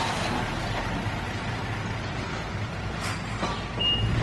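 Dump truck engine running with a steady low drone. About four seconds in it grows louder and the truck's high-pitched reversing alarm starts beeping.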